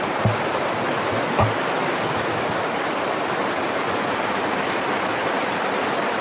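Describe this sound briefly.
River rapids: a steady rush of white water tumbling over rocks.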